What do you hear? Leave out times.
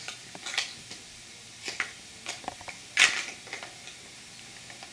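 Large plastic toy building blocks clacking and knocking together as a crawling baby moves among them and handles them: a scattering of short clatters.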